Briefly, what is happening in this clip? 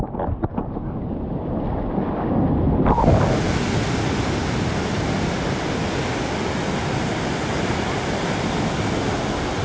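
Ocean surf and wind noise with no voices.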